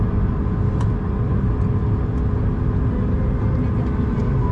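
Airbus A220 cabin noise while taxiing: its Pratt & Whitney PW1500G geared turbofans running at idle as a steady rumble with a couple of steady tones, and a light tick about a second in.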